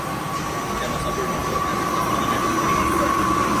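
Self-service GRIND peanut-butter grinder running while its button is held, a steady motor whine over a low grinding rumble as whole peanuts are milled into paste that pours into the cup.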